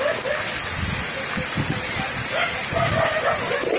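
Sliced onions sizzling in hot oil in an aluminium pan as green chillies are added and stirred in with a steel ladle, with small clicks of the ladle and a sharp clatter near the end.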